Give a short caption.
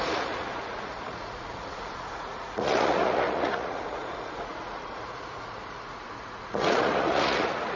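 Distant fireworks going off.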